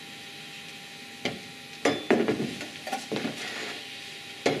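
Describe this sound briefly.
Metal reflector plates and their mounts being set down and slid into place on a wooden baseboard.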